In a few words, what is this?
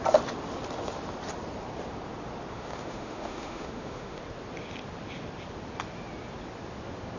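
paper rustling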